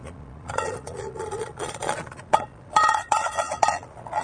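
Small Imusa aluminium baking pot being turned over and rubbed and knocked against a plastic plate, the metal ringing in several short scraping spells with a few sharp knocks, as the baked muffin is worked loose from the pot.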